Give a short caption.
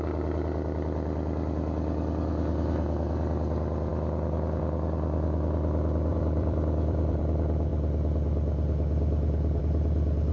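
Ford Mustang GT's Gen3 Coyote 5.0 V8 cold-starting: a brief crank.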